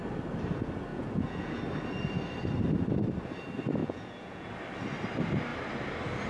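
Train rolling slowly out of view: a steady rumble with irregular clanks and knocks from the rails, most of them about two and a half and three and a half seconds in, and a faint, steady high squeal.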